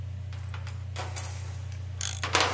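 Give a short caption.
A steady low hum.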